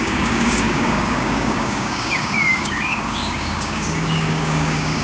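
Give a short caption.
A steady low engine hum.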